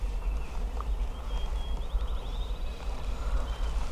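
Small songbirds chirping, with a quick trill about two seconds in, over a steady low rumble on the microphone.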